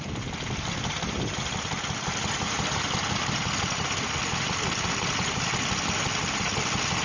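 Lister D type single-cylinder stationary engine running steadily under load, belt-driving a small water pump, with a fast, even beat of firing strokes.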